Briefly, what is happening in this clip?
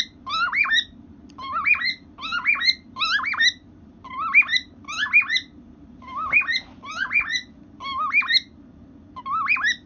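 Male cockatiel singing.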